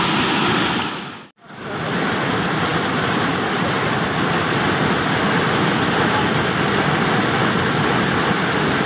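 Foaming whitewater of a small waterfall rushing over rocks, a loud steady roar. It cuts out briefly about one and a half seconds in and comes straight back.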